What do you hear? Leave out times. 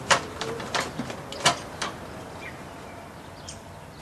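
A metal letterbox flap clacking and rattling as a newspaper is pushed and crumpled into the slot, with paper rustling.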